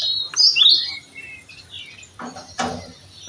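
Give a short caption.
Black coturnix quail chirping in short, scattered calls.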